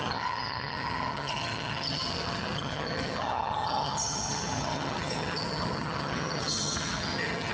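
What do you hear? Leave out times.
Sounds of a basketball game in a gym: the ball bouncing on the hardwood court, short high squeaks of sneakers and players' voices calling out, echoing in the hall.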